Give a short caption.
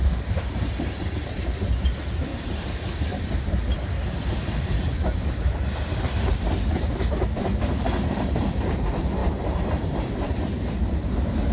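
Freight train's tank cars and a bulkhead flatcar rolling past at speed: a steady, loud rumble of steel wheels on rail.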